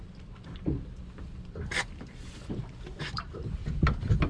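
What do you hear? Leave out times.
Wind buffeting the microphone and water lapping at a small boat's hull.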